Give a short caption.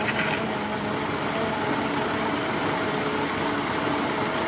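Heavy vehicle engine running steadily at an even speed, with a few brief knocks.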